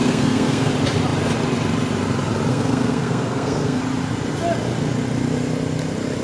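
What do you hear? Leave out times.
Low steady hum of a motor vehicle engine running.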